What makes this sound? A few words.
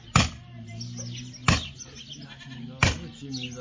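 sledgehammer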